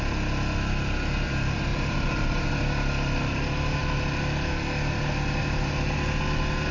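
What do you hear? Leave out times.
ATV engine running steadily while riding along a dirt trail.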